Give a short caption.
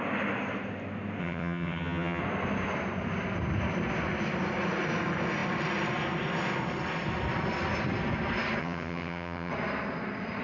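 Twin-engine turboprop airliner on landing approach with its gear down: a steady propeller and engine drone that grows louder as the aircraft comes overhead.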